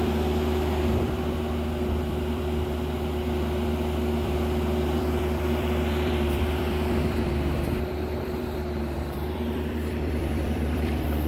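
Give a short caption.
Kubota mini excavator's diesel engine running steadily with a constant hum while it digs.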